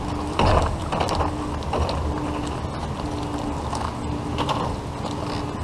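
Long-handled brush scrubbing a motorhome's side windows in irregular strokes, the loudest about half a second in. A faint low tone pulses about once a second behind it.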